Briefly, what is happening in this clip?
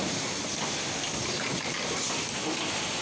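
Automated LED bulb assembly machines running on a factory floor: a dense, steady clatter of many small mechanical clicks with a hiss over it.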